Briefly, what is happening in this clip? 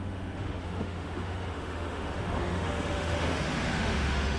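A four-wheel drive's engine running as it drives a rough dirt track, with tyre and gravel noise, growing louder as it goes.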